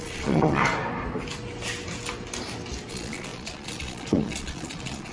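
Mango juice pouring from a carton into a ceramic mug, a faint patter of liquid. A brief louder noise comes about half a second in, and a single sharp click a little past four seconds.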